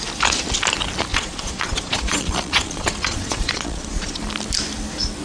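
A woman chewing a mouthful of pelmeni dumplings and mushroom salad close to the microphone: a steady run of small wet mouth clicks, with one sharper click near the end.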